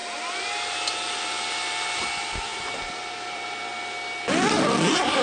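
Filament dryers running in a fabric 3D-printer enclosure: a steady fan hum and whine with a few thin tones, a deeper hum joining about half a second in. Near the end, a loud scraping rustle as the enclosure's fabric front is closed.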